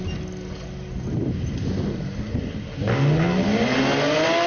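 Off-road competition buggy's engine running, then revving hard about three seconds in, its pitch climbing steeply as the buggy powers up out of the obstacle.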